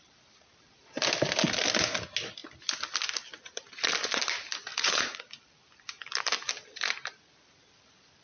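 Foil-lined bag of Barcaffè ground coffee crinkling as it is handled and turned over in the hand, in four bursts of crackling about a second apart.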